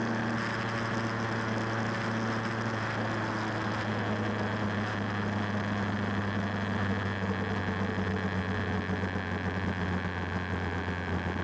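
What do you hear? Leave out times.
Motorcycle engine running at highway cruising speed, mixed with a steady rush of wind.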